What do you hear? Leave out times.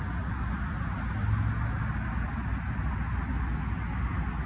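Outdoor ambience: a steady hiss with a low rumble underneath and a few faint, short high chirps scattered through.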